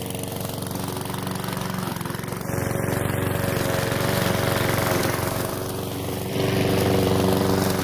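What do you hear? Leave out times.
Small single-cylinder engine of a PowerSmart self-propelled walk-behind lawn mower running steadily while mowing grass. The engine note shifts abruptly in pitch and level a few times.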